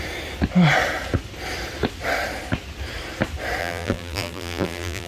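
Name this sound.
breathing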